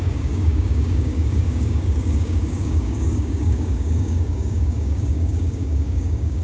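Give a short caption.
Diesel train running through the station.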